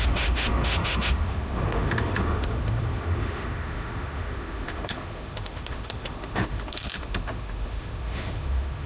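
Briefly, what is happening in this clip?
Hand work on a Makita 1901 electric planer's cutter drum.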